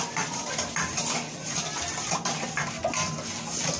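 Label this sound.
mixing bowl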